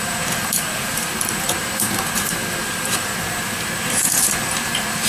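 Light metallic clicks and taps of tweezers working on a smartphone's opened frame and small metal parts being set down on a silicone mat, over a steady faint hum. A few separate clicks come in the first two seconds, then a short quick cluster about four seconds in.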